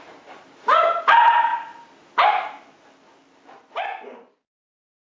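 A ten-week-old Cardigan Welsh Corgi puppy barking four times in high-pitched yips, the second bark the longest.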